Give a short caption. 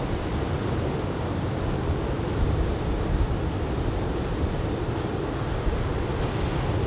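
Steady rush of chest-high typhoon swell breaking on the beach.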